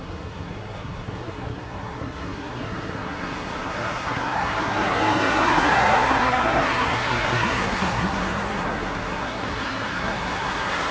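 A car passing on the street: its tyre and engine noise swells to a peak about five and a half seconds in, then fades, over a steady low traffic rumble.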